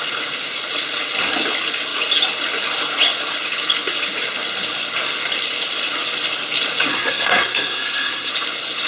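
Light rain falling: a faint steady hiss with scattered soft ticks, and one sharp knock about three-quarters of the way through.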